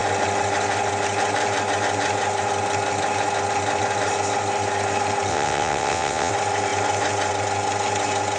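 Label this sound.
drill press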